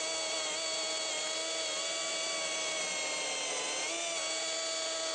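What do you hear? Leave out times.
Battery-powered Stihl MSA 200 chainsaw running as it cuts through a large oak log: an electric motor-and-chain whine whose pitch wavers and sags under the load of the thick wood.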